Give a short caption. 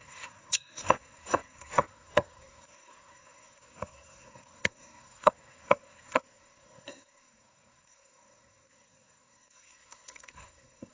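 A series of sharp knocks and cracks from handling firewood and a cleaver chopping sucuk sausage on a wooden board, including a fast even run of about a dozen strikes.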